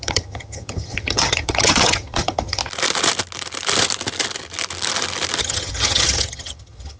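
Clear plastic bag around a plush doll crinkling and rustling as it is handled and pulled off, with louder crackles about one and two seconds in. It dies away near the end.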